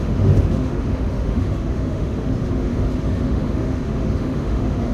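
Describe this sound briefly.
RER B commuter train running along the line, heard from inside the driver's cab: a steady low rumble of wheels on rails.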